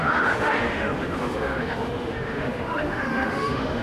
Soundscapes > Urban
Italian Square at Sunday Lunch Time, Piazza del Duomo, Padua, Sunday
This was recorded in Piazza del Duomo in Padova, Italy. This square is enclosed between a church and some houses with porches on the street. It is Sunday after lunch time and people is walking around in the square after eating - chatting and having kids running around. It's a very typical sound for an italian living in Padova, which is a Medival kind of city with many squares :)
cafe, chat, chatter, chatting, field-recording, italian, italy, lunch, padova, padua, people, piazza, restaurant, square, sunday, talking